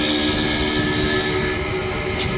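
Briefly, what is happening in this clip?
CNC wood lathe running as it turns a wooden round bar.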